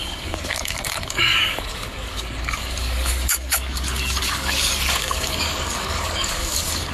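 Puppies eating biscuits from a clay bowl, with a few sharp crunches, twice about half a second in and twice near three and a half seconds in, over a steady low rumble.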